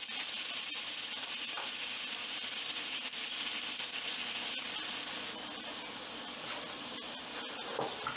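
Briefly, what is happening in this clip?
Butter sizzling as it is spread with a spoon over a paratha frying on a hot tawa: a steady high hiss, with a few light clicks.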